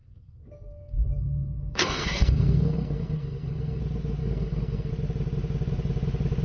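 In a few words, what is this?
car engine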